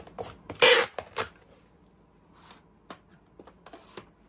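Packing tape pulled off a handheld tape dispenser across a cardboard box, with one short, loud screech about half a second in. A few light taps and knocks follow as the box is handled.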